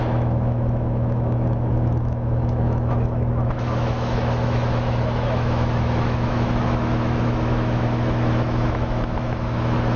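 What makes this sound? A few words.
airplane engine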